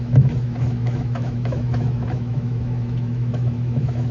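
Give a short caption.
A hand utensil stirring thick rice-flour batter in a stainless steel mixing bowl.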